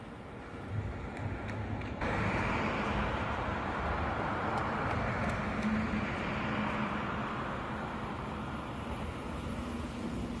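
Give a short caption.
A bus pulling in right alongside: a loud rush of engine and road noise.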